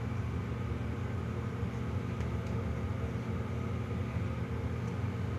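Steady low background hum, like a fan or appliance running in a small room, with a few faint ticks from a dry-erase marker writing on a whiteboard.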